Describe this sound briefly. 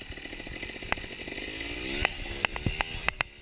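Trials motorcycle engine, ridden slowly and revved up and down in repeated short blips, with sharp clatter and knocks from the bike over rough ground.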